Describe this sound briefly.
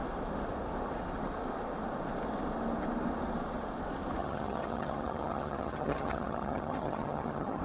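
Steady rush of city car traffic on a wet street, heard from a moving bicycle, with no distinct events standing out.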